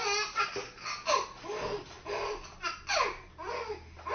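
A baby laughing hard, in a string of short bursts that each fall in pitch.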